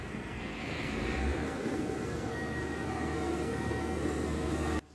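Heavy trucks passing close by on a highway: a steady engine drone and rumble over road noise, cutting off abruptly about five seconds in.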